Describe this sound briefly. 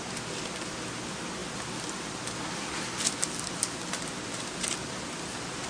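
A flat plastic scraper spreading thick sponge-cake batter over parchment paper in a sheet pan: soft scraping and paper rustling.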